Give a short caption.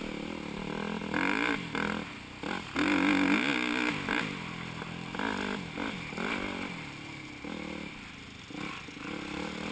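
Dirt bike engine, heard from the rider's helmet, revving up and easing off again and again on a rough trail, with clattering from the bike over the ground.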